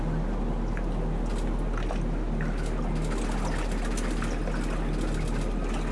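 Steady ocean ambience: a constant low rumble and wash of water and wind, with an uneven low drone underneath.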